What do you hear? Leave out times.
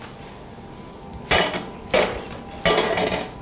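A metal fork and a frying pan clattering and scraping against a glass mixing bowl as cooked food is scraped in and stirred.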